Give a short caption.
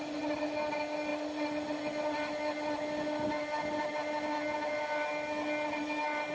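CNC router spindle running and carving wood: a steady pitched whine over the rough noise of the bit cutting, even in level throughout.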